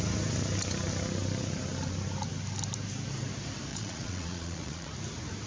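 Motor vehicle engine running with a steady low hum, easing off slightly over the last few seconds.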